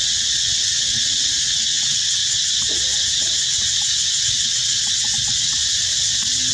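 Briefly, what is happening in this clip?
Steady, high-pitched drone of an insect chorus, with faint short low sounds beneath it.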